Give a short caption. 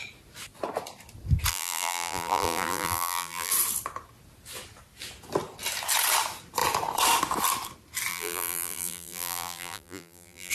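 Small plastic shaker containers and a plastic mould being handled and tapped while glitter and sequins are shaken out of them onto slime.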